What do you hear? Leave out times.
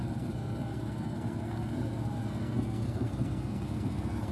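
Willys-style jeep engine running steadily as the jeep creeps up a muddy off-road track.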